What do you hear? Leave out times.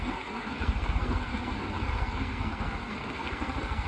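Small stream flowing steadily.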